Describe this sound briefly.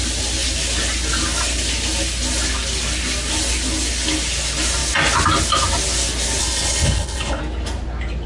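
Kitchen tap running steadily into a sink.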